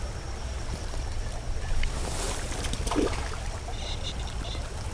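Small creek trickling over a shallow riffle, with wind rumbling on the microphone. A few brief clicks sound about two to three seconds in.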